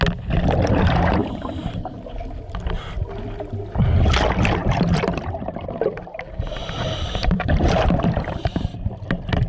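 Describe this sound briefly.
Underwater scuba sound.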